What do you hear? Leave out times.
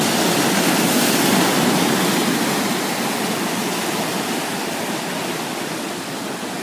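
Ocean surf breaking and washing in foam over shoreline rocks.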